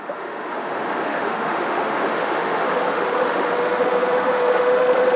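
A steady rushing noise fades in from silence and slowly grows louder, with a faint steady tone running underneath.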